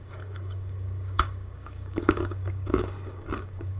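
A person biting into a double chocolate cookie, with one sharp crunch about one and a half seconds in, then chewing it with faint, irregular crunches.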